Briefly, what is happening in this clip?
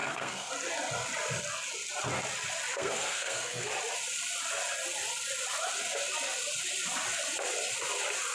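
Noodles, minced beef and vegetables sizzling in a hot nonstick pan, with a steady hiss, while a utensil stirs and tosses them, scraping and clicking against the pan many times.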